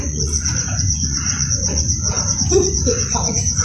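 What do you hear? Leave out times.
Night insects trilling steadily at a high pitch over a low background rumble of outdoor noise, with a few faint clicks.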